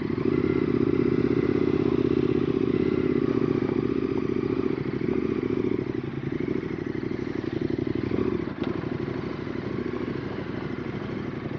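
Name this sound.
motorcycle engine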